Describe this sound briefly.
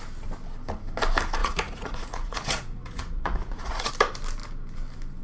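Trading-card packs and a cardboard blaster box being handled, with scattered short clicks and rustles.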